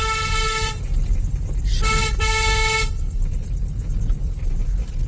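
Car horn sounding twice, each blast about a second long, the second briefly broken, over the steady low rumble of a vehicle engine.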